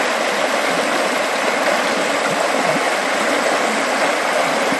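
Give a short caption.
Shallow river rippling and splashing over stones that break the surface at low water: a steady rushing babble of flowing water.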